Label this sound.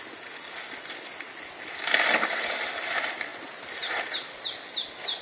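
bird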